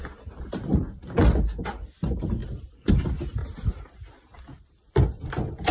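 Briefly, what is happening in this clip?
Irregular knocks and thumps of footsteps and handling noise as someone walks with the phone.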